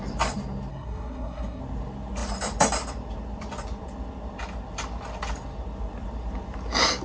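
Scattered light clicks and scrapes of hands working at metal bolts and brackets under an RV step, over a steady low hum.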